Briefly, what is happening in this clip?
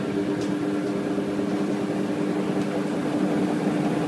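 Samsung washing machine spinning its drum: a steady motor hum over the whirr of the turning load.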